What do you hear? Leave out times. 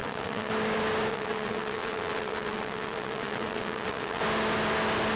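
Gravity separator running loaded with palm kernels and shells: a loud, steady machine hum with a constant whine on one note. Under it is a dense, even hiss of kernels and shell pieces rattling across the vibrating, air-blown deck.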